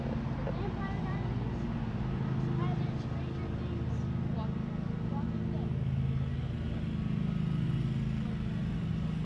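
Road traffic at an intersection: a steady low hum of car and truck engines, with faint talking over it.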